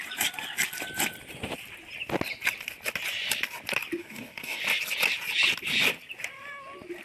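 A large katla fish being cut on an upright boti blade: a run of crunching clicks and scrapes as the blade goes through scales, skin and bone, the sharpest about four and a half seconds in. Faint bird calls can be heard near the end.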